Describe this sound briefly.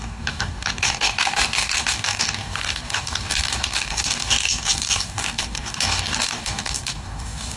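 A thin plastic cup crinkling in the hand while a stick stirs watery homemade slime inside it, with quick scraping clicks against the cup wall.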